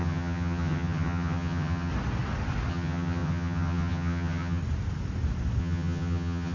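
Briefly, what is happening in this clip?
Thunderstorm: steady rain with low rumbling thunder under it, swelling a little now and then.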